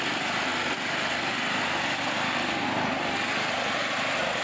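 Toro riding lawn mower's engine running steadily while the mower is driven.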